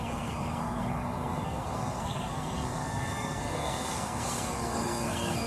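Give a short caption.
Durafly Tundra electric RC plane's motor and propeller whining overhead, the pitch gliding slowly up and down with throttle and distance, while birds call with short chirps.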